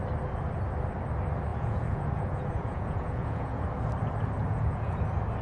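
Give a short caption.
Horse trotting on the sand footing of an outdoor dressage arena, its hoofbeats muffled under a steady low rumble.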